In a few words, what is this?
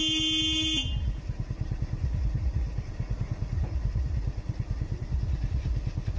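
vehicle horn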